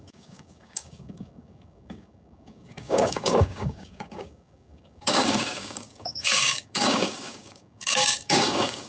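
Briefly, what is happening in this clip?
Dry rodent food mix of pellets, grains and dried chips scooped with a metal scoop and poured into a ceramic bowl and a plastic bucket, rattling and clinking in repeated pours with short pauses between.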